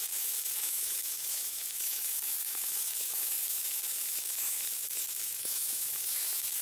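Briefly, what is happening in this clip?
Food frying: a steady, high sizzle full of quick crackles and pops, swelling louder now and then.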